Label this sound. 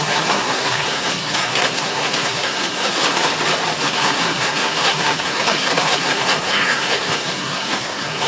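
frying food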